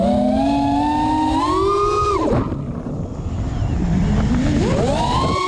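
Brushless Cobra Champion 2207 2450kv motors spinning DAL Cyclone 5045 three-blade props on a 5-inch FPV racing quad, heard from a camera on the quad. A buzzing whine climbs steadily in pitch for nearly three seconds, falls away sharply, runs lower and rougher for a second or two, then climbs again near the end.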